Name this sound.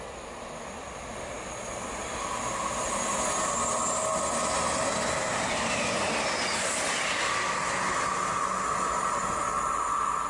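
train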